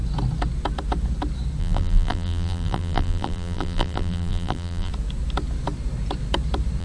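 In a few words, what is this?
camera autofocus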